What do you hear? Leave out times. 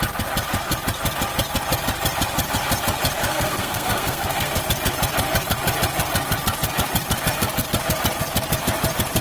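Vintage tractor engines running. First comes an International 8-16 kerosene tractor's engine.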